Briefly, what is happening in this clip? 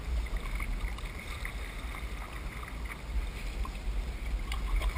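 Kayak paddle blades dipping and pulling through the water in a steady rhythm of strokes, each with a splash and swish, and water washing along the hull, over a low steady rumble.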